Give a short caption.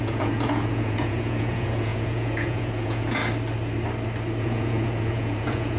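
A few scattered light taps and clinks of a kitchen utensil against a pan and plate while butter is spread on a sandwich, over a steady low hum.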